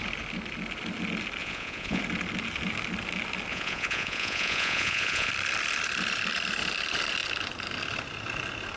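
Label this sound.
model locomotive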